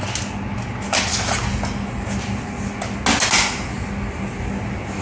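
A few sharp clicks of plastic cassette cases being handled: one about a second in and two close together about three seconds in, over a low steady hum.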